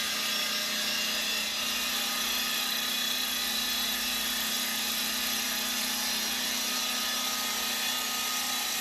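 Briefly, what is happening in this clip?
Automatic wood lathe running as its cutter turns a wooden spindle blank.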